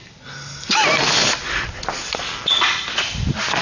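Footsteps and scattered handling and movement noises, with a short voice sound about a second in and a low thump near the end.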